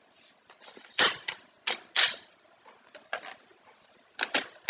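Irregular clicks and knocks from a camera tripod's legs and joints being handled and adjusted, the loudest about a second and two seconds in, with lighter taps after.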